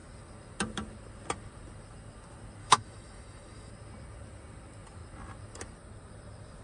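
A handful of sharp clicks and knocks, the loudest about two and a half seconds in, over a steady high-pitched chirring of insects.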